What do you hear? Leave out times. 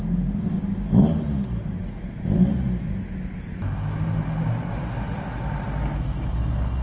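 Historic Fiat Ritmo rally cars' petrol engines running.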